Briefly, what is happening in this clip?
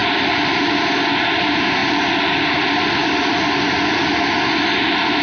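Steady, loud mechanical roar of heavy construction machinery running without a break, an even engine-like drone with no change in level.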